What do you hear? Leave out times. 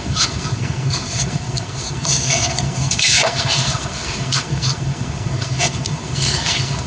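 Pages of a large hardcover photo book being turned by hand.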